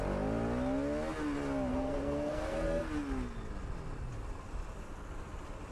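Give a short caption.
Bajaj Pulsar RS 200's single-cylinder engine under way, its note climbing and dropping several times as the bike accelerates through the gears. Wind rumble on the microphone underneath.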